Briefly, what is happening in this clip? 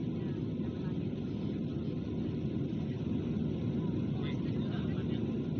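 Steady low cabin roar of a jet airliner's engines and rushing air, heard from a window seat while the plane climbs out shortly after take-off, with faint passenger voices underneath.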